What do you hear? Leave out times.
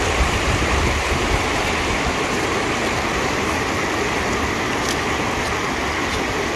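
Rhiwargor waterfall: a steady, even rush of falling water.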